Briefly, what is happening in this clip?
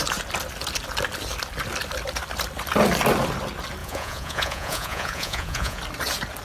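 A litter of puppies eating together from a metal pan: a busy run of small wet chewing and lapping clicks.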